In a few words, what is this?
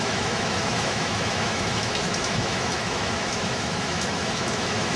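rain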